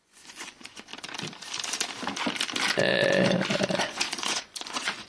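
Packaging crinkling and rustling as it is handled, building to its loudest about two and a half seconds in and then dying away.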